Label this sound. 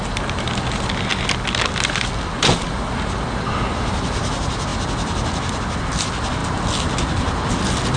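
seasoning shaker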